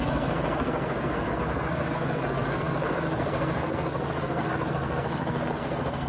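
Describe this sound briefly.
Light two-bladed helicopter's rotor chopping in rapid, steady pulses over the engine's hum while it carries a slung load.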